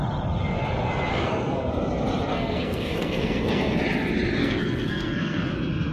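A loud, steady rumbling roar that swells through the middle and eases near the end, with short splashes from a hooked fish thrashing at the kayak's side.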